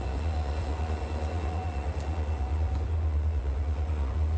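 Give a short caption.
Diesel freight locomotive sound for an N scale model train.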